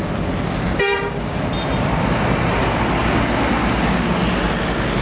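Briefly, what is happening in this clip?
Hino RK8 R260 bus's six-cylinder diesel running as the coach passes at close range.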